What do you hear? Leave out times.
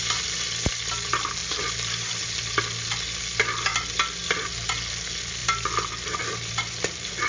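Chopped garlic and chilli pieces sizzling in hot oil in an aluminium pot, stirred with a spatula that scrapes and knocks against the pot with many short clicks over a steady hiss of frying.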